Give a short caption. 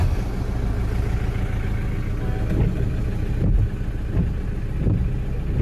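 Toyota's engine starting and settling into a steady idle.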